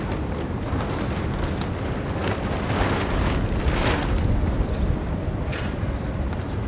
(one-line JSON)
{"title": "Akademie der Wissenschaften, Mitte, Berlin, Deutschland - Rooftop of Akademie der Wissenschaften, Berlin - tarp flapping in the wind", "date": "2012-04-27 15:35:00", "description": "Rooftop of Akademie der Wissenschaften, Berlin - tarp flapping in the wind. [I used the Hi-MD-recorder Sony MZ-NH900 with external microphone Beyerdynamic MCE 82]", "latitude": "52.51", "longitude": "13.39", "altitude": "43", "timezone": "Europe/Berlin"}